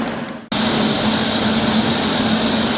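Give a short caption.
Steady hiss of a TIG welding torch at a joint in thin steel sheet during a small tack weld, over a constant low hum.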